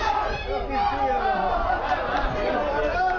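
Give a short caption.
Several voices from football spectators shouting and chattering over one another, a steady crowd noise without pauses.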